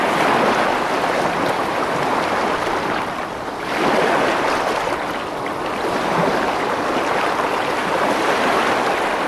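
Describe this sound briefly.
Waves washing in.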